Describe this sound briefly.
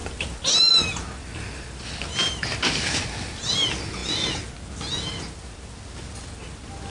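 Twenty-day-old kitten mewing with thin, high-pitched mews.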